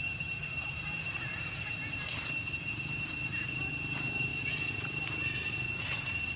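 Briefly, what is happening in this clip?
Steady high-pitched insect drone holding two even tones.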